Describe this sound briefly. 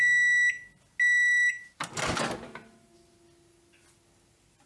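Microwave oven finishing: its running hum winds down and fades.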